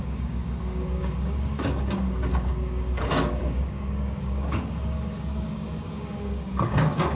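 Heavy construction machinery: a diesel engine running low and steady, with several metallic clanks and knocks, the loudest about three seconds in and a quick pair about six and a half seconds in.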